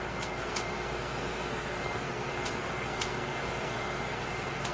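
Oscilloscope control knobs clicking about six times at uneven intervals as they are turned to sync the trace, over a steady hum and hiss of bench equipment with a faint high whine.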